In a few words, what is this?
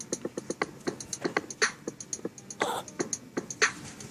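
pencil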